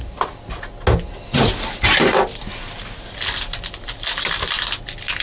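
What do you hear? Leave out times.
Foil wrapper of a Panini Titanium hockey card pack crinkling and tearing as the pack is pulled from its box and ripped open, and cards slide out of the wrapper.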